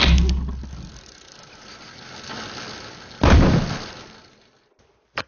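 Two heavy impact hits, the first at the very start with a deep rumble under it and the second about three and a half seconds in, each fading out with a hiss, followed by a single short click shortly before the end.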